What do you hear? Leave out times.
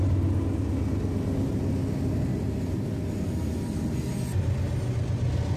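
Diesel freight locomotives passing close, engines running under load, with the steady rolling clatter of double-stack container cars on the rails.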